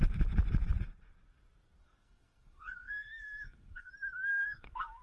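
Rustling and knocking of a handheld or body-worn camera for about the first second, then a dog howling. It gives two long, high, steady notes, and near the end a wavering one.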